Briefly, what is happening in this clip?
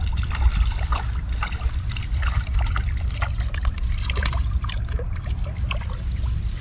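A hooked fish splashing and thrashing at the water's surface.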